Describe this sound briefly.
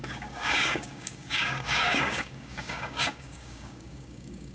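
Fingers scratching and rubbing across the surface of a lap tray in three bursts of scratching, with a few sharp taps or clicks in between.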